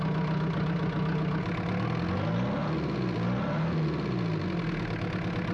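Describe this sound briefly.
Jeep XJ's diesel engine running at a steady idle.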